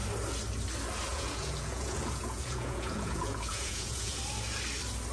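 Shower head running: a steady rush of spraying water in a self-service dog bath.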